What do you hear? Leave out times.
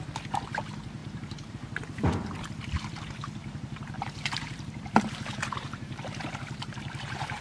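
Hands groping and scooping in shallow mud and muddy water, with squelches, small splashes and a few louder slaps, over a steady, low, rapidly pulsing hum like a small engine running.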